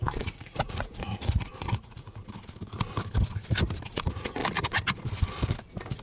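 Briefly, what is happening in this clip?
Irregular clicks and knocks of a metal pedal cover with a rubber rim being pushed and worked onto a car's brake pedal by hand, the pedal and cover knocking as it is pressed home.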